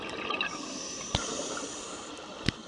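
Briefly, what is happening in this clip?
Scuba diver breathing through a regulator, heard underwater.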